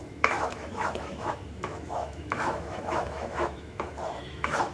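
Wooden spatula scraping and stirring thick urad dal kali in an aluminium kadai, a rhythmic rasping of about three strokes a second. The dough is being cooked down in sesame oil and ghee with constant stirring.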